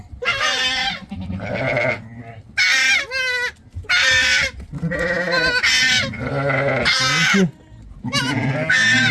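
Goats in a crowded pen bleating over and over: many loud, quavering bleats, one after another with short gaps, some overlapping.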